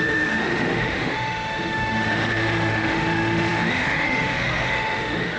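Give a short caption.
Bosch Unlimited BCS111GB cordless stick vacuum running on turbo mode over carpet: a steady motor whine that dips briefly in pitch a couple of times.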